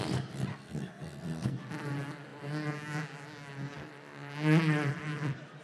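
A man making balloon noises with his voice into a microphone, imitating inflatable Christmas lawn decorations: buzzing, sputtering sounds with a wobbling pitch, loudest about four and a half seconds in.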